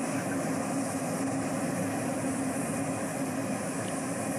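Cicadas in a steady, high, hissing chorus over the low, steady drone of a distant freight train.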